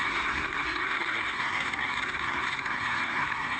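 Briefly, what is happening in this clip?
Sport motorcycle engine heard from an onboard camera at speed, its pitch climbing and falling with the throttle through the corners.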